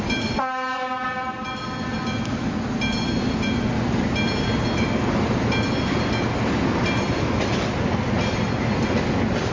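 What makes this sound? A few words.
crossing bell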